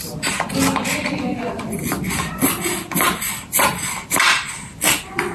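Handling noises while face cream is applied: a faint rustle, then five short sharp taps about half a second apart in the second half, the fourth the loudest.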